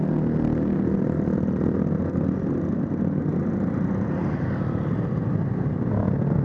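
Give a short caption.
Road traffic, mostly motorcycles with some cars, running past a railway level crossing. Their engines make a steady, continuous hum.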